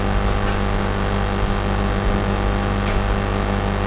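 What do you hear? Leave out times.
Steady electrical hum, with a few faint clicks scattered through.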